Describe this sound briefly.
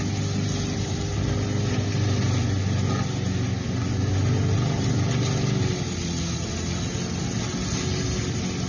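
Hydraulic forestry mulcher on a 14-tonne wheeled excavator shredding tall grass and reeds, over the excavator's diesel engine running under load.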